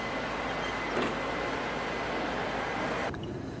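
Steady background hiss and hum of a room, with a faint thin high tone in the first second and a small click about a second in; near the end it drops to a quieter, duller hum.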